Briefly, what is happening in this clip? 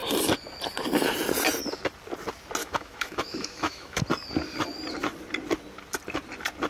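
Close-miked eating of rice soup and aged kimchi: chewing and crunching, with frequent sharp clinks of a metal spoon against a stainless steel bowl.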